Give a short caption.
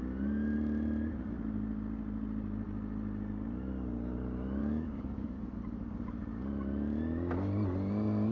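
2003 Kawasaki ZX-6R 636's inline-four engine running as the bike pulls away, with a few short throttle blips.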